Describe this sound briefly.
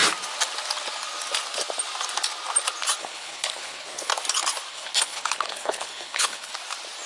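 Handling noises.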